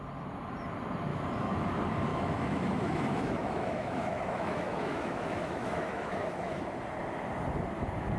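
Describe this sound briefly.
A train on the line.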